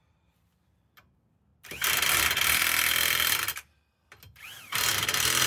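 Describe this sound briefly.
Corded electric impact wrench hammering lug nuts tight on a steel winter-tire wheel.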